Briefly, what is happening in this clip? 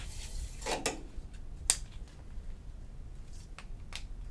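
Plastic scraper blades being unclipped from the stainless steel beater assembly of a Taylor 794 soft-serve machine: scattered clicks and light metallic clinks.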